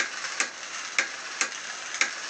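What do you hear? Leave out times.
Homemade DVD-drive crawler robot running.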